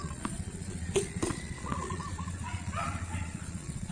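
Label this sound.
tennis ball hit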